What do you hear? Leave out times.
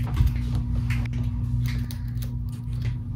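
Light clicks and taps of Christmas baubles knocking against each other as hands adjust them on the arrangement, scattered and irregular, over a steady low hum.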